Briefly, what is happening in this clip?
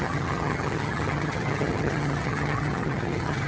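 Borehole drilling rig's engine running steadily with a low, even drone while muddy water gushes out of the new well.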